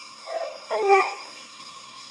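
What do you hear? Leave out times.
Young infant cooing: a short coo.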